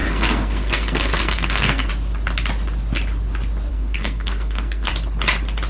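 Foil blind-bag toy packaging crinkling and crackling as it is handled, in many small irregular clicks, with a sharper click near the end.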